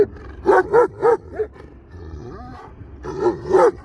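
Central Asian Shepherd (Turkmen alabai) barking repeatedly in short, loud barks, one run in the first second and a half and another near the end, with a quieter gap between.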